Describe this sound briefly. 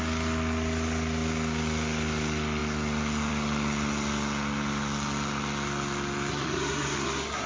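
A pulling vehicle's engine running hard under load.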